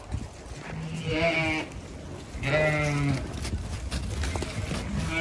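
Zwartbles sheep bleating three times, each call just under a second long and wavering.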